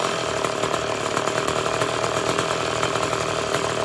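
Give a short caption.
McCulloch two-stroke chainsaw running at a steady idle while its low-speed carburettor jet is being tuned.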